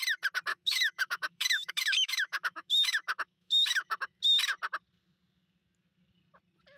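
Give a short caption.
Grey francolin calling.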